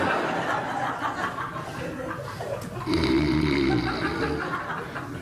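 Audience laughing, with a long mock snore from the storyteller, acting out a drunk man falling asleep, starting about two and a half seconds in.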